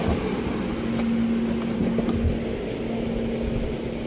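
A steady low hum with a single held tone that sets in about a second in, and a few soft clicks and knocks.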